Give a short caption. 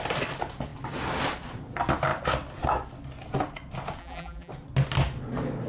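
A foil-wrapped box and its paper packing being torn open and unwrapped by hand.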